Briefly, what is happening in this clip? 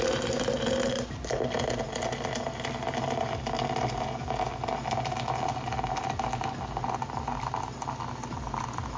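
Hot water poured in a steady stream from a kettle into a glass French press of coffee grounds.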